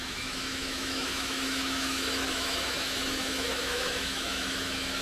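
A motor-driven machine running close by: a loud, steady rushing hiss of air over a constant hum. It swells up at the start and fades near the end.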